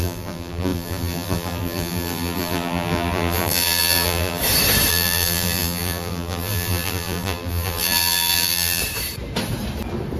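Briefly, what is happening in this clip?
Indian Railways passenger coach running into a station with a steady rumble of wheels on the track.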